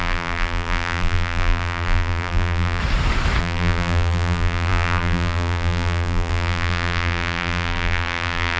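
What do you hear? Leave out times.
Wind buffeting the microphone on a moving mountain bike, a steady low rumble, over the hiss and crunch of knobby tyres rolling on a gravelly dirt trail.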